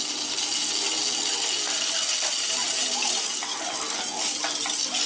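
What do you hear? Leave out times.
Green cardamom pods frying in hot ghee in a steel pan: a steady sizzling hiss.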